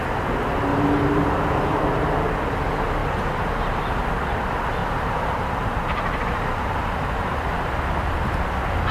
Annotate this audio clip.
Soundscapes > Urban
Just a causal evening recording